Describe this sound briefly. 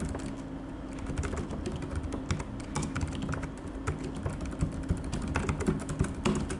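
Computer keyboard being typed on: irregular key clicks in quick runs with short pauses, over a faint steady hum.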